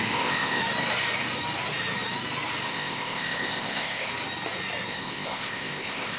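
LEGO 9-volt train motor whirring steadily as the BNSF locomotive runs around plastic track, its wheels rattling on the rails. It swells a little about a second in and again about four seconds in.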